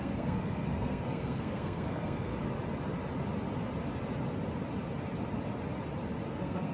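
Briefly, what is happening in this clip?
Ocean surf breaking offshore, a steady low rush of sea noise with no separate wave crashes standing out.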